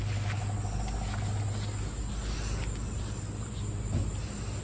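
A steady, high-pitched insect chorus over a low, steady hum, with a few faint clicks.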